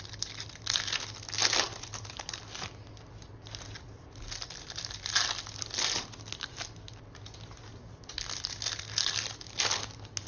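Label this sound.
card pack wrapper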